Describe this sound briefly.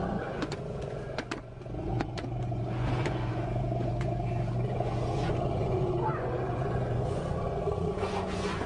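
Safari jeep's engine running and revved hard in steps, its pitch rising and settling several times, with scattered knocks and clatter, as the engine is used to push back a herd of Asian elephants crowding the vehicle.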